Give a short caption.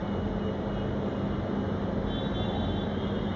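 Steady low hum over a constant rumble of background noise, with faint high chirping now and then.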